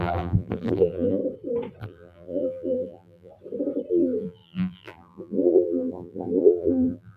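Domestic fancy pigeons cooing in several runs of low, warbling, repeated phrases. There is a short rustling burst right at the start and a few faint clicks.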